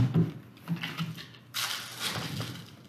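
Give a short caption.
Plastic air-pillow packaging and foam wrap rustling and crinkling as hands handle the doll forms and set them down on the mat, with soft knocks.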